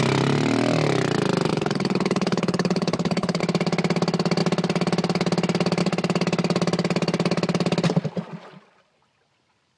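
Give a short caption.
Vintage 1936 Champion 3B two-stroke outboard motor running in a test barrel of water.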